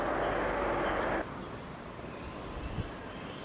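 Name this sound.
outdoor ambience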